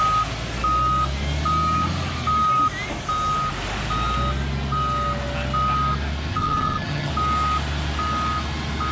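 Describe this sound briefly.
Volvo wheel loader backing up.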